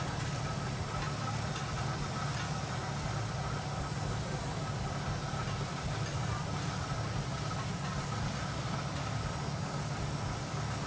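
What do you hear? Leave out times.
A motor running steadily with a low hum and a thin, steady high whine.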